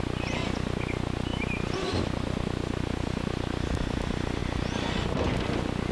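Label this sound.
RC truck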